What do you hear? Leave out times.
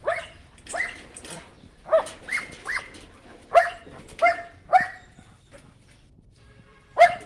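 White German Shepherd puppy barking: about a dozen short, fairly high-pitched barks in quick pairs and threes.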